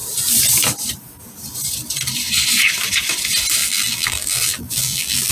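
Paper rustling and crinkling as a cut paper sewing pattern is handled and folded back on itself, with a brief lull about a second in.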